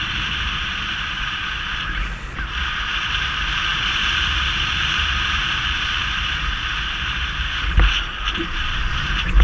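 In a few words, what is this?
wind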